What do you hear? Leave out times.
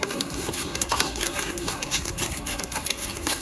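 Lemon juice poured from a plastic bottle splashing onto caustic soda flakes in a plastic basin, with many small clicks and pops. The acidic juice is dissolving the sodium hydroxide flakes without heating.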